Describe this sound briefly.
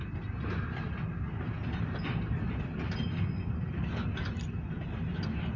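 Covered grain hopper cars of a freight train rolling past: a steady low rumble of steel wheels on the rails, with scattered clicks and knocks from the wheels and couplings.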